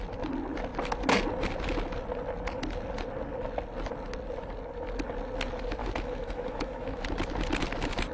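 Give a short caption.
Mountain bike rolling over a dirt trail, heard through a camera mounted on the bike: tyres on dirt, the chain and parts of the bike rattling.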